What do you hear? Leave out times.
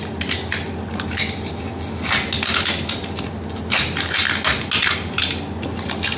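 Knife blade scraping and cutting the insulation off a small transformer's copper winding, in short, sharp strokes that come in irregular runs with brief pauses, over a faint steady hum.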